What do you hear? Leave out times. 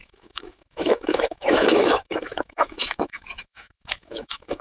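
A person eating beef bone marrow close to the microphone: small spoon clicks and scrapes against the bone, with soft wet chewing and mouth sounds. They come in scattered short bursts.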